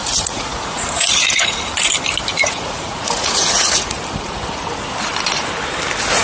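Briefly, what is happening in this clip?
Pebbles and glass shards clinking and rattling against each other as a hand rummages through wet gravel at the river's edge, in several short bursts of clatter.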